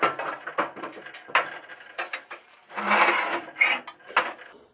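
Steel riding-mower deck being flipped upside down on a steel welding table: a string of clanks and knocks, with a scraping rush about three seconds in.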